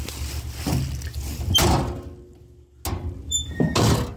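Two heavy thuds about two seconds apart, with smaller knocks between them, over a low steady rumble that drops out for a moment near the middle.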